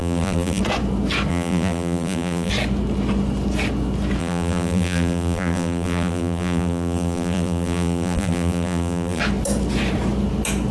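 Wooden spoon stirring whole wheat flour and oats into a creamed butter-and-sugar cookie dough in a plastic mixing bowl: faint scraping with scattered light taps of the spoon against the bowl, and two sharper knocks near the end.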